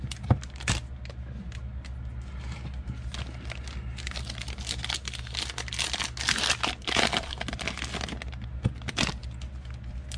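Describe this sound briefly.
Foil trading-card pack wrappers being torn open and crinkled by hand in repeated bursts, with cards shuffled and clicked between them, over a low steady hum.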